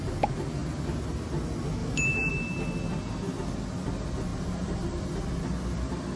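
A steady low rumble of room noise, with a sharp click about three-quarters of half a second in and a short high beep about two seconds in.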